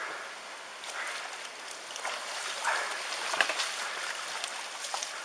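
Tsunami floodwater rushing down a narrow street, a steady wash of flowing water with scattered small splashes and clicks.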